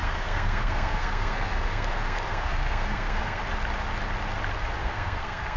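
Steady rain-like hiss with a few faint crackles and a low hum underneath.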